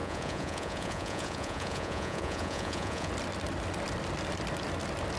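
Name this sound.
rain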